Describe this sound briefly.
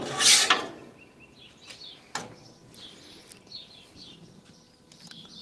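Metal spatula scraping across the Weber Slate griddle top while scooping egg filling onto tortillas.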